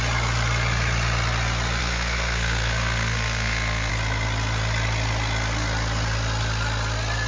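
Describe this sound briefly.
Tractor's diesel engine running steadily at a constant speed.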